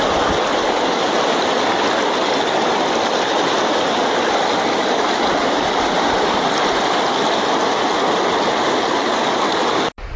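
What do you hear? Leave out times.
Fast-flowing mountain river rushing over rapids, a steady even roar of water.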